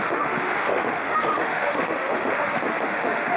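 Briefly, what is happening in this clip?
Fireworks bursting in a dense, continuous crackle of pops and bangs, with no break.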